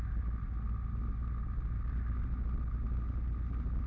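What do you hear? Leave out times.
Steady wind noise over the microphone of a camera mounted on a moving motorbike, with the bike's engine running at an even pace underneath.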